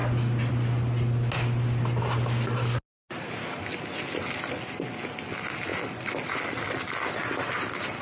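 Flour-and-water sourdough starter stirred in an enamel bowl over a low steady hum, with one sharp clink about one and a half seconds in. After a brief cut, light crinkling and small clicks of plastic cling film as the covered bowl is handled.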